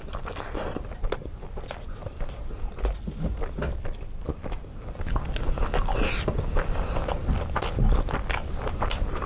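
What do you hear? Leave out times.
Close-miked eating sounds: wet chewing and frequent lip smacks as handfuls of rice and egg curry are eaten by hand, with the squish of fingers mixing rice into gravy.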